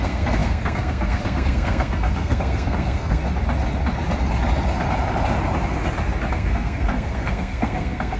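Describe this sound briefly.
A diesel freight train crossing a wooden trestle.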